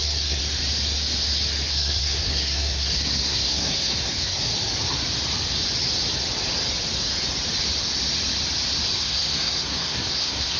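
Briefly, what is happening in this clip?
Steady, high-pitched insect chorus.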